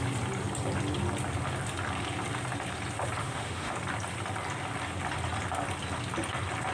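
Chicken pieces deep-frying in hot oil in a wok: a steady sizzle with many small scattered crackles and pops. The pieces are browned and near the end of frying.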